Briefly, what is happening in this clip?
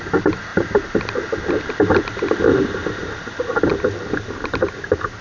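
Irregular close knocks, taps and rustles.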